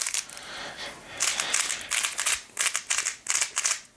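Moyu YS3 M magnetic 3x3 speed cube being turned quickly in the hands, its plastic layers clacking in quick runs of sharp clicks, which start about a second in. The cube is freshly lubricated and is being broken in.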